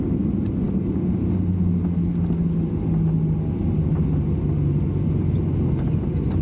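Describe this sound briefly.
Cabin noise inside a Boeing 737-800 rolling out on the runway after touchdown: a loud, steady rumble of its CFM56 engines and the wheels as the jet slows.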